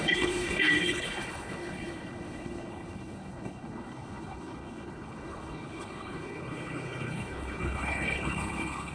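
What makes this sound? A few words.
vehicle horn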